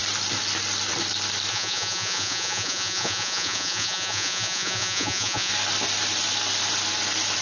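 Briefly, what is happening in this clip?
Tuna steaks and sliced radishes sizzling steadily in oil and butter in a frying pan, with a few brief knocks from utensils.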